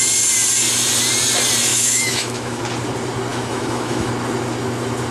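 Cordless drill spinning a cylinder hone in a Honda Shadow 750 cylinder bore: a loud abrasive hiss with the drill motor's whine wavering in pitch. It stops abruptly about two seconds in, leaving a steady low hum.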